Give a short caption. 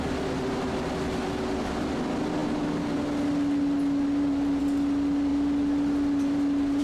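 Cabin sound of a Nova Bus transit bus under way.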